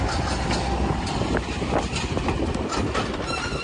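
Vintage passenger coaches rolling past close by: a steady low rumble from the wheels on the rails, with irregular clicks and knocks as they cross rail joints.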